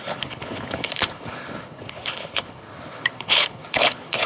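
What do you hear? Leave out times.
A Mora knife cutting open plastic packaging: a string of irregular sharp clicks, snips and rustles.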